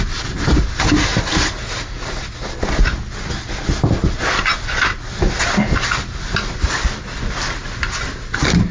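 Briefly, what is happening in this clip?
Terry-cloth towel wiping and rubbing down the ribbed housing of an electric motor, an irregular rustle and scrape with frequent small knocks.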